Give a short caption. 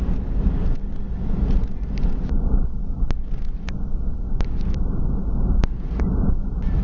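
Steady low rumble of a car's road and engine noise heard from inside the cabin while driving at highway speed.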